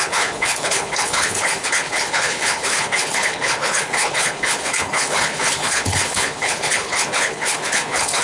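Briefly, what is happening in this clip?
Scratchy rubbing and rustling of thin insulated telephone wires as the twisted pairs of a 25-pair cable are pulled apart and handled.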